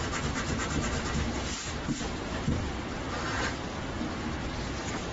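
Pencil drawing short strokes on paper, a soft scratching with two stronger strokes about two seconds in.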